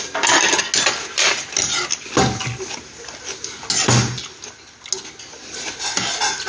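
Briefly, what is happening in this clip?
Stainless-steel chopsticks and spoons clinking and clacking against an earthenware soup pot and ceramic side-dish plates while eating, in irregular strokes with a few louder knocks.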